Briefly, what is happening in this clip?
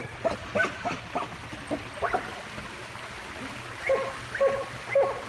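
A dog whining in short yelps.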